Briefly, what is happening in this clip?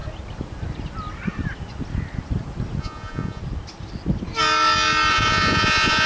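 Indian Railways ALCo diesel locomotive's multi-note air horn.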